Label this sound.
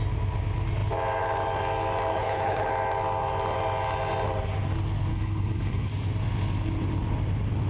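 train horn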